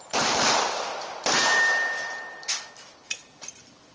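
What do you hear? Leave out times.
Handgun shots at a steady pace.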